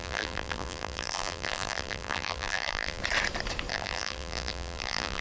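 Small cardboard advent-calendar box being opened by hand: irregular crinkling and tearing of card and paper with scattered sharp clicks, one louder snap about two and a half seconds in.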